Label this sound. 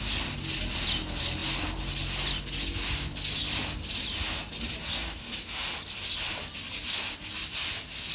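rubbing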